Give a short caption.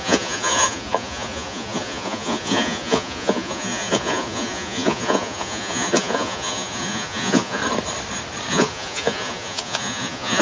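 Hand-forged carving axe chopping into a wooden blank held on a chopping block.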